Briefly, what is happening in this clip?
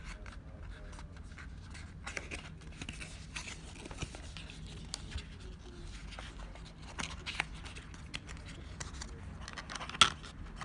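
Cardboard perfume box being handled and opened: scraping and rustling of the card and its folding insert, with many small clicks and taps.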